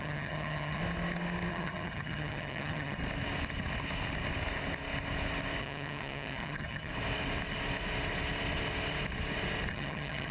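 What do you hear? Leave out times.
Spec Racer Ford's four-cylinder race engine under load at speed on track, with wind noise.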